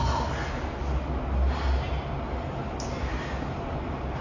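Heavy, forceful breathing of a woman exercising: a few noisy breaths a second or so apart, over a low rumble.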